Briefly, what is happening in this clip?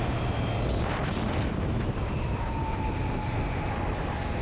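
Motorcycle riding at speed: steady wind rush on the microphone over engine and road noise.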